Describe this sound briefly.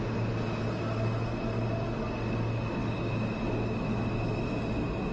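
New York subway train running at speed through a tunnel, heard from inside the car.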